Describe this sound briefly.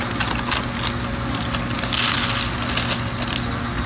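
Crinkling, crackling and tapping of plastic food packaging and foam trays being handled on dry grass, with scattered irregular clicks, over a steady low hum.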